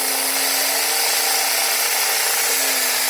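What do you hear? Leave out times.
Cordless drill spinning a core bit that grinds a hole into granite: a steady drilling whine over a grinding rasp, its pitch dipping briefly a few times.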